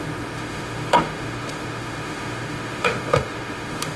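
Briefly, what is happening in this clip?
Metal spoon clinking against a glass bowl and a baking dish while scooping and spreading thick sauce: about a dozen sharp clinks at irregular intervals, some ringing briefly.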